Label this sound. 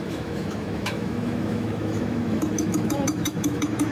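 hammer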